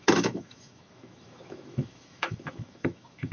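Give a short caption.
Irregular light clicks and knocks.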